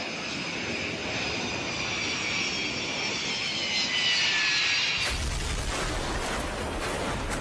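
Boeing 727 jetliner's engines whining as it flies low, with several high tones sliding slowly down in pitch. A little under five and a half seconds in, a sudden loud, heavy rumbling crash takes over as the airliner hits the ground and skids on its belly.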